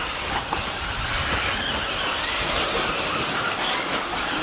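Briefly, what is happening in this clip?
Electric 1/8-scale RC off-road buggies racing on a dirt track: a steady hiss and whine of motors and tyres that swells and fades as the cars pass.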